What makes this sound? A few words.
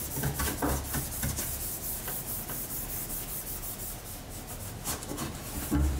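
cloth rubbing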